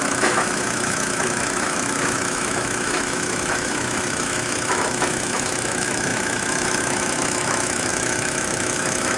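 Miniature Microcosm live steam engine running steadily while driving a small generator, a constant hiss with faint light ticking. The engine is new and being run in, freshly oiled.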